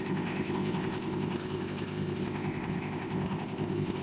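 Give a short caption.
Kawasaki KLE 500's parallel-twin engine idling steadily after its carburettors have been cleaned.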